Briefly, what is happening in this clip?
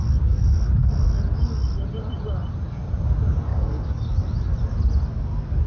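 Outdoor ambience of a steady, uneven low rumble with faint bird calls on top.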